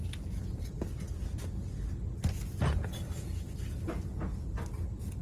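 Metal chainsaw parts and tools being handled on a workbench: a few light clicks and one sharp knock just under three seconds in, as the split crankcase halves and case-splitter are moved and set down.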